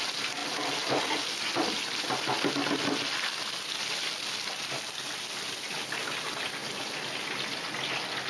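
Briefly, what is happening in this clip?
Breaded schnitzel deep-frying in a basin of hot oil: a steady sizzling, like rain on a surface.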